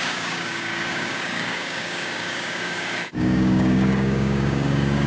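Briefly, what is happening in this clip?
Off-road vehicle's engine running steadily while it drives through a deep flooded crossing.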